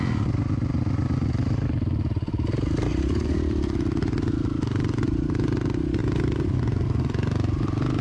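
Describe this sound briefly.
Dirt bike engine heard from on the bike during a slow trail ride, its pitch rising and falling as the throttle opens and closes.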